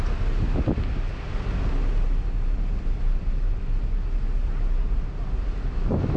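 Strong wind buffeting the camera microphone: a loud, steady low rumble.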